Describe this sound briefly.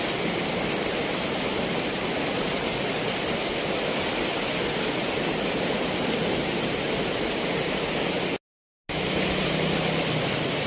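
Steady, loud rushing noise, broken by two brief dropouts where the footage is cut.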